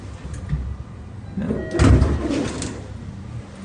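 Mitsubishi elevator arriving at the landing: a short chime-like tone, then the doors start sliding open with a thump about two seconds in and a few clicks.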